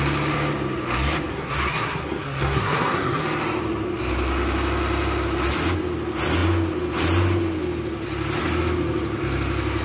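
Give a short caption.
Leyland Hino diesel engine running with the engine cover open.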